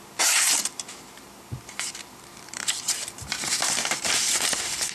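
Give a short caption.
Buck 397 Omni Hunter folding knife's 420HC hollow-ground blade slicing through a glossy paper card in a run of separate short cuts, with the paper rustling between them: a paper-cutting sharpness test.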